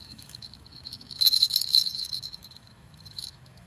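Plastic baby rattle being shaken, a high jingling that is loudest about a second and a half to two seconds in, with one last short shake near the end.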